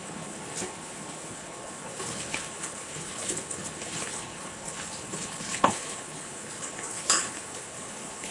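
Hands squishing raw chicken pieces through a thick, wet beetroot-chilli marinade in a stainless steel bowl, with scattered soft ticks and two sharp clinks against the bowl, the louder one about six seconds in.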